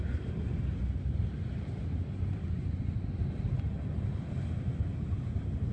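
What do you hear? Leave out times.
A Norfolk Southern diesel freight locomotive's multi-note air horn sounds three blasts for the grade crossing.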